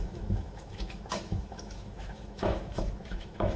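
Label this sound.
spatula and bowl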